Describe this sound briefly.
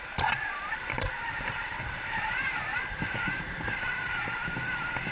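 Wind rushing over the camera microphone in flight under a paraglider, steady throughout.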